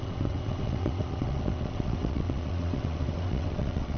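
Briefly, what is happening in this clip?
Yamaha FZ-09's 847 cc inline three-cylinder engine running at a steady cruising speed, heard on the moving bike over constant wind and road rush. Its note holds one pitch but swells and drops back several times.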